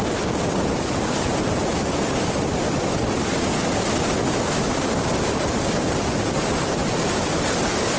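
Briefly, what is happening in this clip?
Steady rush of wind and tyre noise from a car driving along a paved road, with wind blowing on the microphone.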